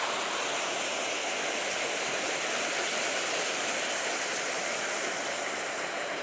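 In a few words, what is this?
creek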